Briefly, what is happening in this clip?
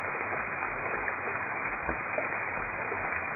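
Steady hiss of background noise, with a few faint clicks.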